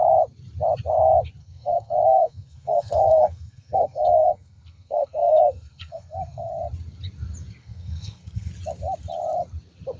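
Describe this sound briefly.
Male spotted dove cooing.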